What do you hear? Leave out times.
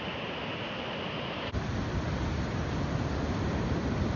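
Surf washing up on a pebble beach, a steady rush of breaking waves.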